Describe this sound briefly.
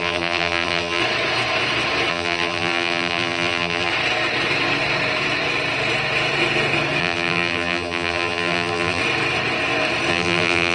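Greenlee 1346 6-by-9-inch horizontal metal-cutting bandsaw running steadily on its single-phase 110-volt motor, the blade sawing down through a metal tube in the vise. A steady motor hum lies under the rasp of the cut.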